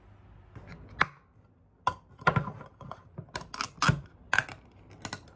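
Hand can opener cutting around the rim of a food can: a run of sharp metal clicks and crunches, about two a second.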